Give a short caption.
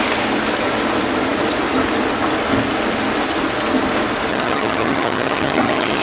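Hot peanut oil sizzling steadily in a Masterbuilt electric turkey fryer as the deep-fried turkey is raised out in its basket and drains over the pot.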